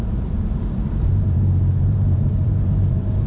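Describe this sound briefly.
BMW M4 Competition's twin-turbo straight-six heard from inside the cabin while driving at motorway speed, a steady low drone.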